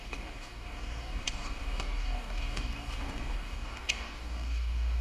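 Close-miked chewing and mouth sounds from a lapel microphone: scattered soft clicks, with a couple of sharper ticks, over a low rumble.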